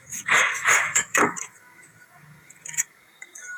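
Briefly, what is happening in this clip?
The last few strokes of a hacksaw through a CPVC pipe.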